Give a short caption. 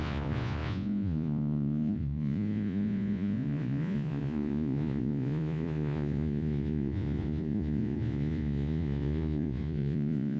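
Yamaha Sidewinder snowmobile's turbocharged three-cylinder engine under way, its revs rising and falling as the throttle is worked.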